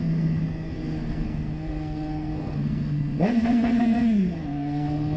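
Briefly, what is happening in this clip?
Triumph Street Triple 675R's 675 cc inline three-cylinder engine running under way at steady revs, with four quick throttle blips where the revs shoot up and drop straight back.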